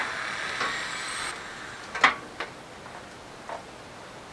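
A steady mechanical whir that cuts off about one and a half seconds in, then scattered knocks and metal clinks of small hardware being rummaged through, the sharpest a little past the middle.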